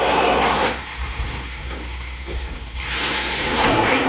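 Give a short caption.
A power tool running in two bursts.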